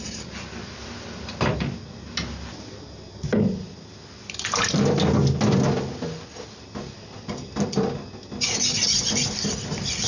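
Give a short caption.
Damascus kitchen knife blade scraped back and forth across whetstones: a gritty rubbing in strokes.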